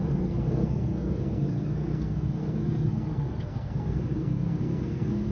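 Vehicle engine idling, heard from inside the cab as a steady low hum, with a few faint ticks; the siren stays silent.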